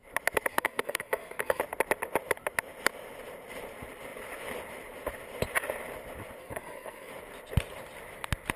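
Wind and road noise on a bicycle-mounted camera as a road bike rolls along a tarmac lane, with a quick, even run of sharp clicks in the first three seconds and a few scattered clicks after.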